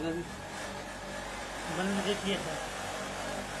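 Air conditioner running while being charged with refrigerant gas: a steady fan-and-compressor noise with no change in pitch.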